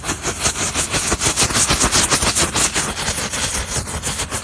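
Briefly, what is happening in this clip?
Several strobe fireworks going off at once.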